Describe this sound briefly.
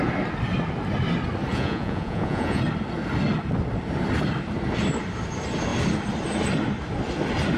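Historic steam train passing close by with a rhythmic beat.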